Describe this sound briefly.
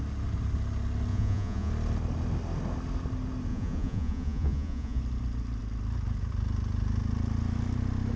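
BMW GS adventure motorcycle's engine running under way, its pitch rising and falling with the throttle.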